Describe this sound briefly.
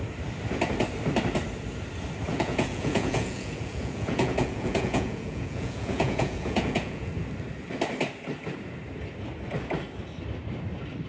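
A Seibu 20000 series electric train's Hitachi IGBT-VVVF inverter and traction motors as it pulls away from a stop.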